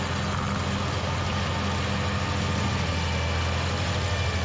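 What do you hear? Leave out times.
Carlton SP7015 tracked stump grinder's engine running steadily under load as its cutter wheel grinds into a tree stump.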